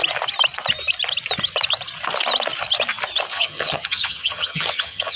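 A group of young chicks peeping all together, many short high chirps a second overlapping, with scattered light clicks among them.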